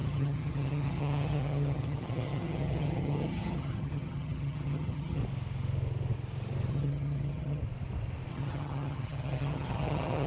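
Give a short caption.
AKT NKD motorcycle's small single-cylinder engine running steadily while riding at low city speed.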